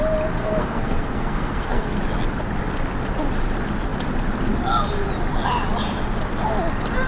Wetlands area and elevated boardwalk, Heritage Park Trail, Smyrna, GA, USA - Next to the creek
A recording from a small observation platform overlooking Nickajack Creek. The mics were tied around a wooden support facing towards the creek. You can hear the faint sound of water as people walk the trail. A child moves in close to the recording rig, but thankfully nothing is disturbed.
[Tascam DR-100mkiii w/ Primo EM-272 omni mics]